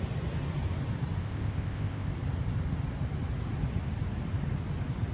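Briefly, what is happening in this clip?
Muddy floodwater rushing through rapids over rocks, a steady rushing noise with a low rumble of wind on the microphone.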